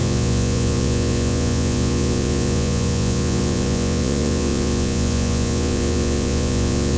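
Steady electrical hum with a faint hiss, unchanging throughout.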